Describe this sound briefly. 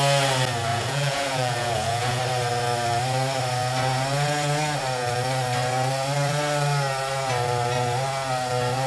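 Two-stroke chainsaw cutting into a large log, its engine running steadily under load, the pitch wavering up and down as the chain bites in the wood.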